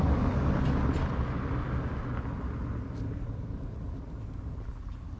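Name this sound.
car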